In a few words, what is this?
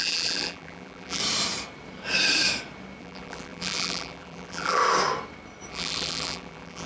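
breathing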